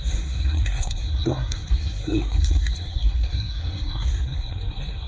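River water gurgling and plopping around hands as a small fish is let go into it, with two short rising gurgles about one and a half and two and a half seconds in. A steady high thin whine and a low rumble run underneath.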